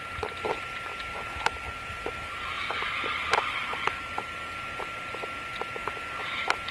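Fishing reel being cranked against a heavily bent rod while a big fish is brought up from deep water, giving scattered small clicks and knocks over a steady hiss and a thin, steady high whine.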